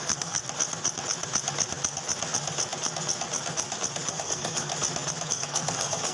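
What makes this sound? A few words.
screw machine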